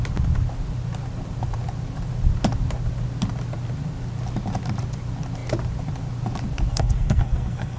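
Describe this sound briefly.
Typing on a computer keyboard: irregular keystroke clicks in short runs, over a steady low hum.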